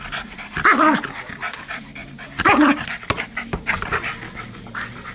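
Small dog panting hard as it plays with a ball, with two louder short vocal sounds from the dog, about half a second in and just before two and a half seconds in.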